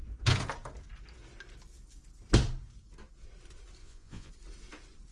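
Handling noise in a stainless steel kitchen sink as a bagged octopus is moved about. There are two sharp thumps about two seconds apart, the second the louder, with faint rustling and knocking between them.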